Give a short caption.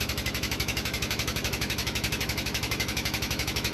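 Engine of a motorized wooden passenger boat running steadily under way, a rapid, even chugging that does not change.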